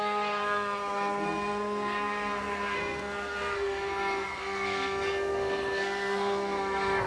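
Magnum 10cc internal-combustion engine of a Ripmax Bossanova RC model airplane running steadily in flight, a propeller buzz that holds one pitch throughout.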